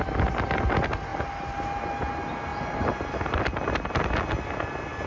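Wind buffeting the microphone of a moving small car, with road and tyre noise underneath, many sharp crackles from gusts hitting the mic, and a faint steady whine.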